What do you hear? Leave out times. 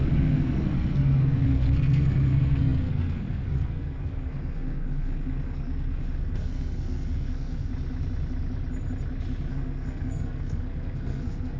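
Rear-mounted engine of a Mercedes-Benz Citaro city bus running while the bus stands still.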